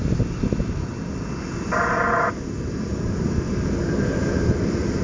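Jet airliner's engines rumbling steadily close by on the runway, with a short buzzing tone about one and a half seconds in.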